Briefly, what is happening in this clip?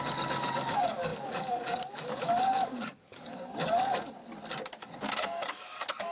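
Electric sewing machine sewing a straight-stitch seam.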